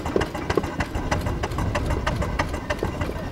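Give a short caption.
Miniature steam traction engine on the move.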